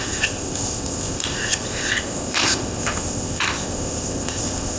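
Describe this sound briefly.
A spoon stirring curd with sliced onions in a glass bowl: faint, soft mixing with a few light clicks of the spoon against the glass.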